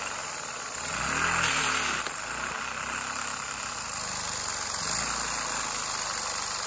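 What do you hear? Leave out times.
LEGO vacuum engine running steadily on vacuum suction, with a continuous rushing hum.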